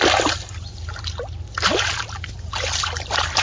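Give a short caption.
A large hooked fish splashing and thrashing in the shallows as it is hauled out on a hand line.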